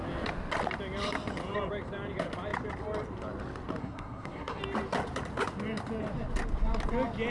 E Pikes Peak Ave, Colorado Springs, CO, USA - Memorial Skate Park
skater boys and girls
14 May 2018, 18:58